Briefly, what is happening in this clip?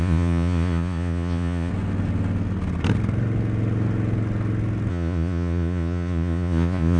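Harley-Davidson Street Bob 114's Milwaukee-Eight 114 V-twin engine, through Cobra Neighbor Hater slip-on mufflers, running under way on the road. It pulls and eases off in turn, the note rising as it accelerates, with two short sharp breaks in the sound.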